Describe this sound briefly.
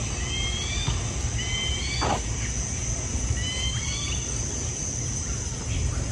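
Amazon rainforest ambience: a steady high-pitched insect drone under scattered bird calls, including short rising chirped phrases repeated several times and fowl-like calls.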